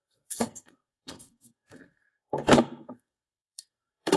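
A handful of short clicks and knocks as hands work the fuel hose and its clamps off an old inline fuel filter on a small engine. The loudest knock comes a little under three seconds in, and another comes near the end.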